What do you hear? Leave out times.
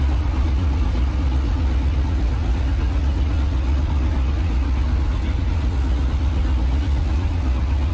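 A boat's engine running steadily at constant speed, a loud, deep, unchanging drone.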